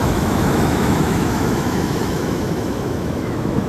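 Wind buffeting the microphone over the steady rush of ocean surf breaking on a sandy beach.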